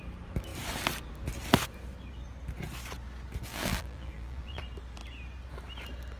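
Outdoor ambience: a steady low wind rumble, faint short bird chirps now and then, and three brief rustling swishes with a sharp click just after the second.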